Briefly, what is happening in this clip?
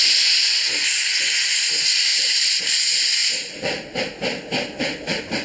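GWR steam railmotor No. 93 moving off.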